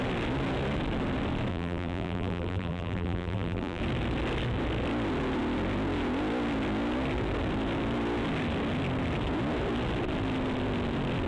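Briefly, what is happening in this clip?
Motocross dirt bike engine heard close from an on-board camera, revving up and down as it accelerates and shifts through the race course, over heavy wind and track noise. The pitch keeps rising and falling, and it is loud throughout.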